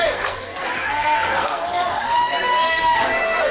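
Several people calling out in long, drawn-out hollers and whoops that overlap, their pitch arching up and down; the longest call is held steady for about a second and a half near the middle.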